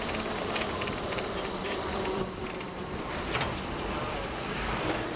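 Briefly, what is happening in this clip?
Old tram running along the track.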